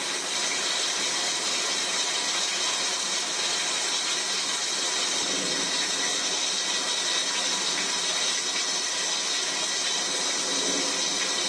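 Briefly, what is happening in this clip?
Heavy tropical downpour: a steady hiss of rain pouring onto the ground and yard.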